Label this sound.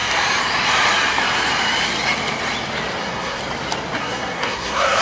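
RC car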